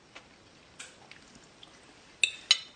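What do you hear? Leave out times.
A metal fork clinking on a ceramic plate.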